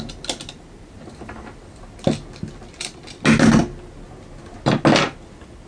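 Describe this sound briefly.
Scattered clicks and small metal rattles of hand tools: a coax cable stripper worked on solar cable to strip its insulation.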